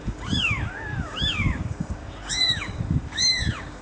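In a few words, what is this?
kitten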